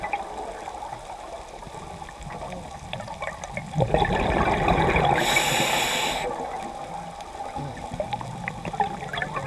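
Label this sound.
scuba regulator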